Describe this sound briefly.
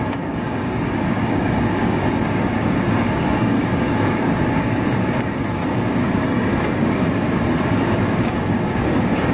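Potato peeling and washing machine running: its geared electric motor turns the spiral brush roller, tumbling wet potatoes in a steady mechanical rumble. Occasional knocks come as peeled potatoes drop down the stainless-steel discharge chute.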